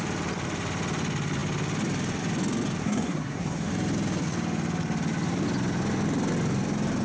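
A karakat all-terrain vehicle's 15-horsepower engine running steadily as it drives, its pitch wavering a little, slightly louder from about halfway through.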